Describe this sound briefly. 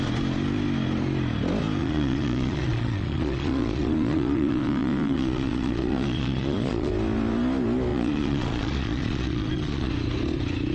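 2019 Husqvarna FC 350 motocross bike's single-cylinder four-stroke engine, heard from on board while being ridden hard, its pitch rising and falling again and again with throttle and gear changes.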